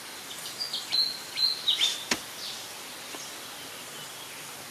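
A few short high-pitched chirping calls, quick downward sweeps and one briefly held whistle-like note, followed by a single sharp click; otherwise near silence.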